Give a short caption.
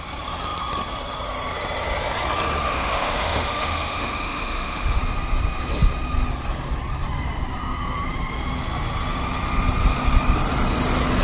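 Electric drive motor of a 1:10 scale Artin Nissan 350Z RC drift car whining as the car is driven around, its pitch rising and falling with the throttle, over a low rumble. The car runs on a 9.6 V Ni-Cd pack that the driver thinks is running a bit low.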